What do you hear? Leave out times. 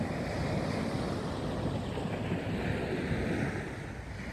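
Small waves breaking and washing up a sandy beach.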